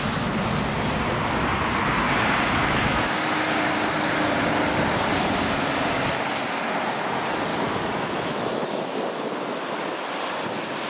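Steady rushing of motorway traffic, the tyre and engine noise of passing trucks and cars. A low rumble fades out about six and a half seconds in as the nearest vehicles move away.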